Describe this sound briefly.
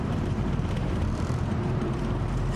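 A sightseeing boat's engine running steadily, a low hum over the rush of water along the hull.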